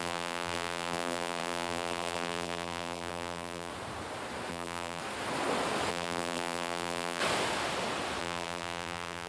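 Ocean waves washing on a beach: a soft, even hiss that swells twice and fades between.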